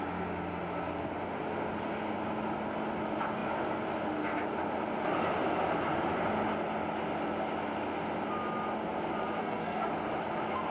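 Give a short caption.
Liebherr R 944 C hydraulic excavator's diesel engine running under load.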